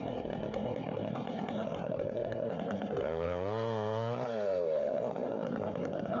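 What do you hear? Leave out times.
Gas chainsaw with a hand-filed square-ground chain running throughout, its revs rising and falling several times.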